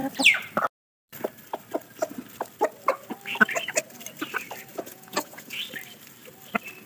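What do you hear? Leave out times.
Flock of chickens, hens and roosters, clucking while feeding.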